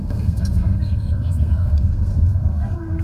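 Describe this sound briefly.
Steady low road and engine rumble inside a moving car's cabin.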